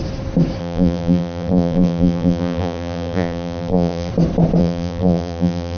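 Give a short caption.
Marker writing on a whiteboard: an irregular run of short taps and strokes as letters are formed, with a faint high squeak of the marker tip on the board.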